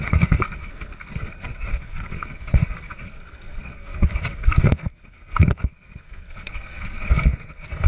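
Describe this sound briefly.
Mountain bike ridden over a rough dirt trail: a steady rattle broken by many sharp knocks as the bike jolts over bumps.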